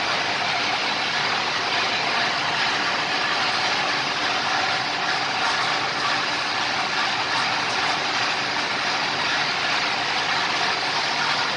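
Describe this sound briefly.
Tape plant line running: a loud, steady mechanical noise from its rollers and drives.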